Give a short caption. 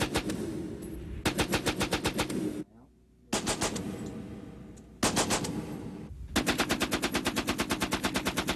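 Vickers Model 1912 water-cooled, belt-fed machine gun firing in automatic bursts. There are a couple of short bursts first.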